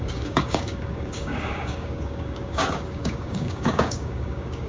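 Thin plastic takeaway noodle container handled while the last of the sesame sauce is drunk from it: scattered sharp clicks and crackles, the strongest about three and four seconds in, over a steady low hum.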